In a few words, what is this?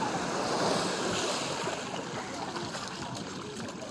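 waves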